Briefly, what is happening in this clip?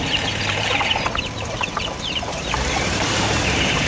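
Chickens clucking and calling, with short rising-and-falling calls that come and go several times, and a few sharp clicks.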